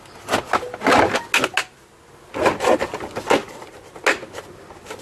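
Hard plastic torque wrench cases being shut and handled: a scatter of light clicks and knocks in two clusters, then one more click.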